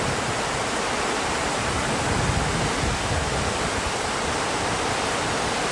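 Whitewater rapids rushing steadily over rocks: an even, unbroken noise of fast, broken water.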